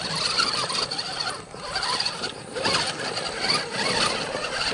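Scale RC crawler truck's electric motor and geared drivetrain whining as it climbs over rocks. The whine surges and eases with the throttle, dropping out briefly a few times.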